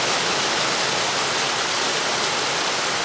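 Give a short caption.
Small waterfall spilling between boulders into a pool.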